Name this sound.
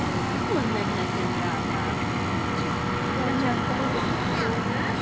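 boat engine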